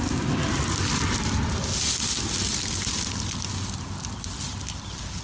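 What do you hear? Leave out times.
A hand reaching into shallow stream water and stirring it.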